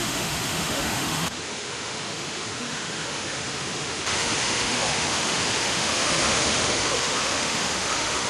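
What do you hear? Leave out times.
Steady rushing of running water in a shallow splash pool.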